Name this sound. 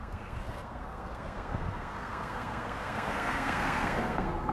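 passing car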